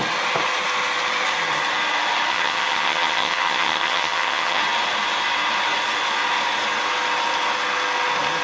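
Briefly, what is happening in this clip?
Hurom slow juicer running steadily, its motor and auger whirring as it presses vegetables into juice.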